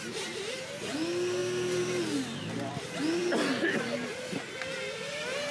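1/10 scale radio-controlled touring cars racing round the track, their small motors whining and rising and falling in pitch as they speed up and brake through the corners.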